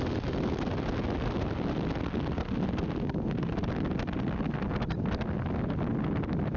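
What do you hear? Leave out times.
Honda CRF450RL's single-cylinder four-stroke engine running at speed on a sandy track, with heavy wind noise on the helmet-mounted microphone and scattered ticks.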